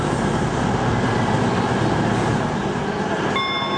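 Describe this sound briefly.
First Great Western High Speed Train moving slowly along the platform, a steady rumble of wheels and running gear on the rails.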